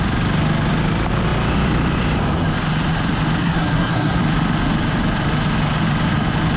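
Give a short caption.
Hero Xpulse 200 4V motorcycle's single-cylinder engine running at a steady pace while the bike rides over a dirt trail, heard from close beside the rear wheel and chain.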